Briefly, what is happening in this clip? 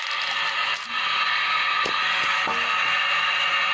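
Log splitting on a homemade wood splitter: the wood creaks and splinters as it is forced onto the wedge, with a few sharp cracks as it gives way. A steady whine runs underneath.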